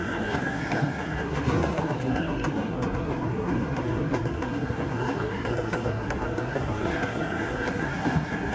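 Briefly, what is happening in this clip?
New York City subway 7 train running at speed on elevated track.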